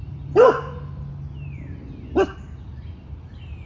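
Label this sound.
dog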